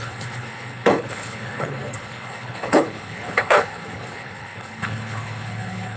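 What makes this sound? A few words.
treadmill handling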